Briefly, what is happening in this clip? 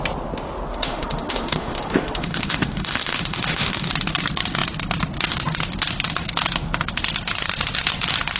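Firewood burning up in a brick tandoor, crackling and popping.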